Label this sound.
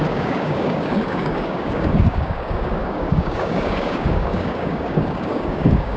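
river rapids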